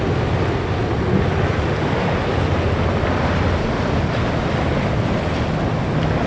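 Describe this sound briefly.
Waves and surf rushing with wind buffeting the microphone, over a low rumble.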